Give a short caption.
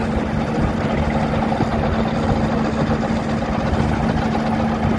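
Mobile impact stone crusher running under load: a steady mechanical hum over a dense, continuous rattle of rock being broken and discharged.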